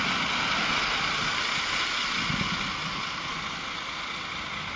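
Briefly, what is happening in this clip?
Steady rush of wind and tyre noise from riding an e-bike through town traffic, with a city bus passing close alongside.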